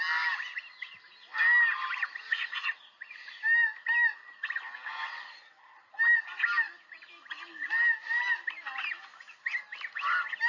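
Geese calling: a long run of short, high-pitched calls from several birds, overlapping and repeating with brief gaps.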